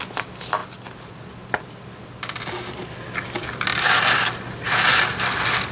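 Loose LEGO plastic pieces clicking and clattering against each other and a hard tabletop as hands sort through them, with two short bursts of rustling a little after three and a half and four and a half seconds in.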